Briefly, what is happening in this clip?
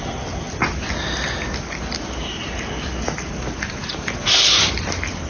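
Kitten chewing wet food from a stainless steel bowl, quiet and steady, with small scattered clicks.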